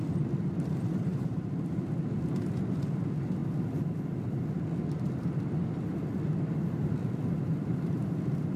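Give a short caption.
Airliner's jet engines at takeoff thrust heard from inside the cabin: a loud, steady low roar through the takeoff run and initial climb.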